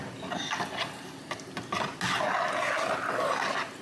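Wire potato masher squishing and sloshing through soupy cornbread dressing in a roasting pan, with a sharp knock at the start and a longer wet churning stretch about two seconds in.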